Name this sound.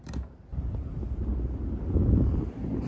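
street traffic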